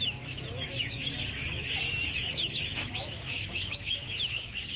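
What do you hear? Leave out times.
Small songbirds chirping in a continuous, dense chatter of quick high chirps over a low steady hum.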